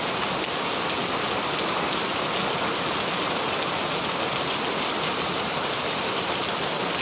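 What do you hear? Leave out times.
Steady rain, an even hiss of drops falling on a surface without breaks or changes.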